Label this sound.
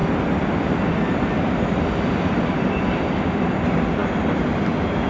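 train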